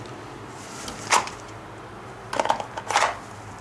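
Clothing and handling noise: three brief rustles or scuffs, about one and a half seconds in and twice near three seconds, as hands pull a sweatshirt down over a holstered pistol at the hip.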